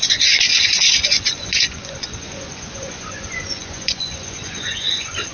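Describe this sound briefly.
A string of prayer beads handled and lifted.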